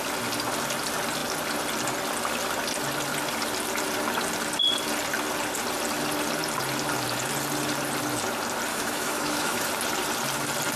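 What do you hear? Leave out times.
Battered chicken gizzards deep-frying in a pan of oil: a steady bubbling sizzle.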